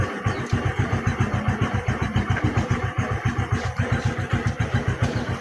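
A small engine idling steadily, with an even chugging pulse of about ten beats a second.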